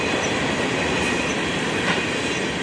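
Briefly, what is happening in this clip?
Loaded tank cars of a freight train rolling past: steady noise of steel wheels on rail, with a faint high wheel squeal.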